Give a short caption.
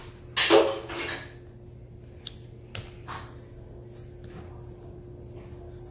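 Diamond-painting drill pen working: scattered light clicks and taps of the pen tip and plastic drills against the tray and canvas.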